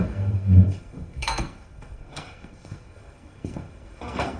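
Crockery and cutlery clinking as bowls and plates are cleared from a table and set down on a kitchen counter, a few separate knocks spread out. In the first second there is a louder low scraping rumble, like a chair pushed back on the floor.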